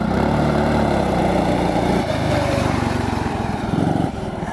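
Small gas engine of a converted Power Wheels ride-on car running loudly under throttle as it drives close past. Its note shifts about two seconds in, and the sound drops a little near the end.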